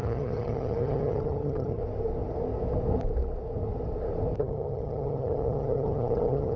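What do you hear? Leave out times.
Steady wind and road noise on the microphone of a camera on a moving bicycle, with a low rumble.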